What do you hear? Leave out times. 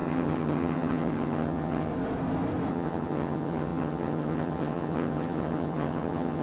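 Six-rotor, four-litre naturally aspirated Mazda rotary drag-racing engine revving up and down several times.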